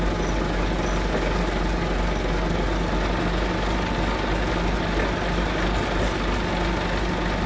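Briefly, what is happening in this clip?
Massey Ferguson 3070 tractor engine running steadily at a constant speed.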